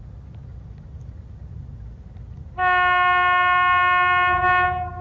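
Horn of the ST43 diesel locomotive ST43-364 sounding one long blast of about two seconds, starting about halfway through. It stands out loudly over a low steady rumble.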